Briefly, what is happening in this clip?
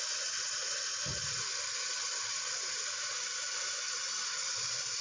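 Raw minced meat (keema) sizzling in hot oil with browned onions in a pressure-cooker pot.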